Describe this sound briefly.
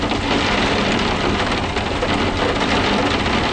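Steady rain falling on windows, swelling heavier now and then.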